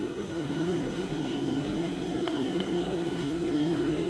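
A steady low hum in the room, with a few faint ticks about a second and two and a half seconds in.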